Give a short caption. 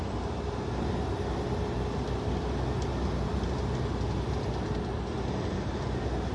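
Steady drone of a semi-truck's engine and tyres cruising on the highway, heard from inside the cab.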